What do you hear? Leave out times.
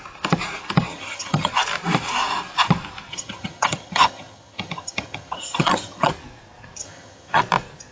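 Irregular tapping and clicking of typing on a computer keyboard and clicking a mouse, with a few louder sharp clicks scattered through.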